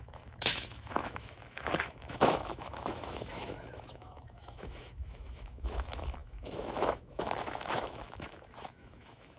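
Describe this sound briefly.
Footsteps crunching irregularly on loose gravel, with a few sharper knocks and clicks among them.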